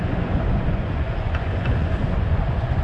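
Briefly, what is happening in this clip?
Hero XPulse motorcycle's single-cylinder engine running steadily under way, with a heavy low rumble of wind on the microphone.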